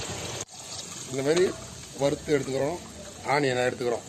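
Sliced onions deep-frying in a kadai of hot oil, a steady sizzle; after a sudden cut just over half a second in, the sizzle goes on fainter while a person's voice speaks in three short stretches.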